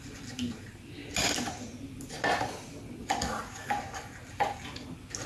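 Metal spoon clinking against a ceramic bowl while stirring jaggery melted in hot water, several clinks at uneven intervals, the loudest a little under one and a half seconds in.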